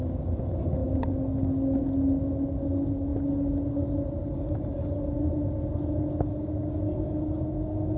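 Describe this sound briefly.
Shanghai maglev train heard from inside the passenger cabin: a steady low rumble with a hum that rises slowly in pitch and grows louder as the train accelerates.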